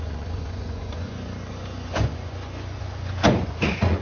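Ford Orion's XR3i-spec CVH four-cylinder engine idling steadily, a low even hum. Three sharp knocks and clunks come in the second half as the bonnet is opened.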